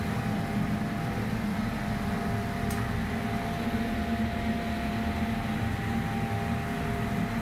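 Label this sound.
machine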